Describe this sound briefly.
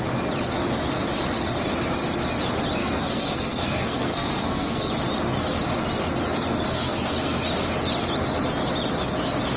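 Many small birds chirping continuously over a steady low hum.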